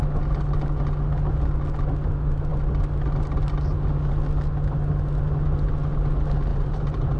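Road noise inside a moving pickup truck's cab at road speed: a steady low drone of engine and tyres.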